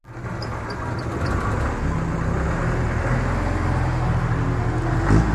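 Jeepney's diesel engine idling with a steady low hum.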